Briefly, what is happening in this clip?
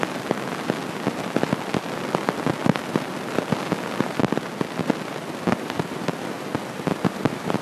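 Stylus tapping and scraping on an iPad's glass screen while drawing, with sharp taps at irregular intervals over a steady hiss.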